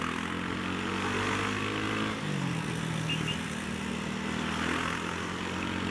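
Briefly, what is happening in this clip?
Honda CB300R single-cylinder motorcycle engine pulling through traffic, its pitch rising under throttle and dropping back at each gear change or roll-off, several times over.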